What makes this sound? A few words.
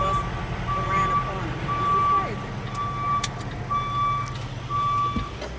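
reversing alarm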